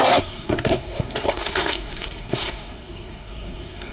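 Trading cards slid and gathered by hand on a tabletop mat, and a shrink-wrapped hobby box of cards picked up. There are a few short rustling, scraping strokes in the first three seconds, the loudest at the very start, and then only faint handling.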